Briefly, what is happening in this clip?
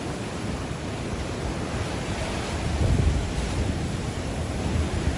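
Rough storm surf breaking and washing onto the shore in a steady roar, with wind buffeting the microphone.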